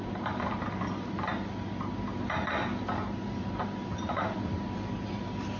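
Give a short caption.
Small pieces of frozen banana dropping into empty glass beer bottles: a handful of separate light clinks and taps on the glass.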